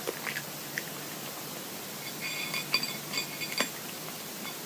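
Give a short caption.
Tabby cat eating dry kibble: faint, irregular crunching and clicking as it chews.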